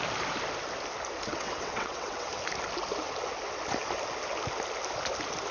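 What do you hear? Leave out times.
Small shallow river flowing over a rocky riffle: a steady rush of running water, with a few faint ticks.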